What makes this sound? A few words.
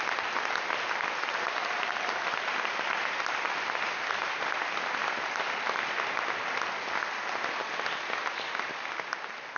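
applause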